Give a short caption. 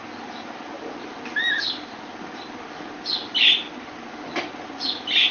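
Small birds chirping: about eight short, high chirps that fall in pitch, some in quick pairs, over a steady low hum.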